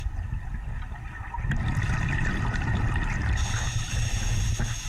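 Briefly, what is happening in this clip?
A scuba diver breathing through a regulator underwater.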